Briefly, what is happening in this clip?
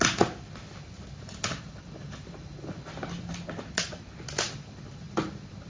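An Italian greyhound chewing a dried pig ear: irregular sharp crunches and cracks, coming in clusters with short pauses between.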